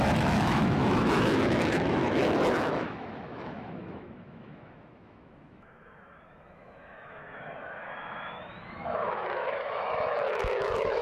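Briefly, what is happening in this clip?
Fighter jet flybys.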